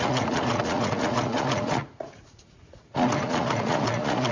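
Coverstitch machine stitching at speed through knit fabric: it stops about two seconds in and starts again about a second later, sewing over the starting stitches to close a round of top-stitching on a neckband.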